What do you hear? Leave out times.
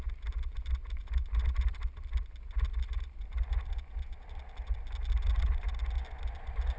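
Wind buffeting a helmet-mounted camera's microphone while riding a mountain bike down a dirt trail, with a steady hiss of tyres rolling on dirt and a few knocks from bumps.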